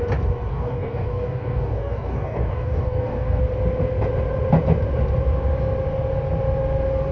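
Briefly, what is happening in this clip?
Seibu 10000 series electric train running, heard from inside the car near the line breaker.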